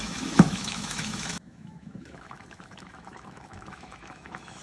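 Salmon paksiw bubbling in its vinegar broth in an uncovered pan as the liquid boils down: a busy bubbling hiss with a couple of sharp pops. It cuts off abruptly about one and a half seconds in, leaving a much quieter simmer with faint ticks.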